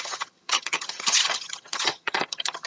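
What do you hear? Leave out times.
Crinkling and rustling of a diamond painting canvas and its plastic cover being handled, in a run of short bursts with small clicks and brief pauses between them.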